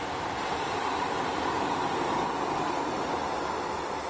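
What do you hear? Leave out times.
Freight train of tank wagons rolling past: loud, steady wheel-and-rail rumble that eases off as the last wagons go by.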